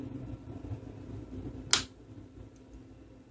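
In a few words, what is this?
plastic clip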